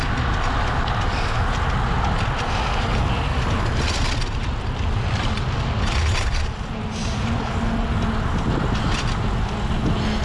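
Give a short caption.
Road traffic on a city avenue heard from a moving bicycle, with a steady low wind rumble on the microphone.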